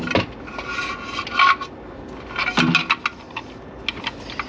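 Stiff 8/2 electrical cable being worked through the hole in a plastic outlet box: its sheath rubs and scrapes against the plastic, with scattered light clicks and knocks and a cluster of sharper knocks about three seconds in.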